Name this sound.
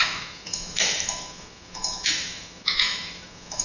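computer mouse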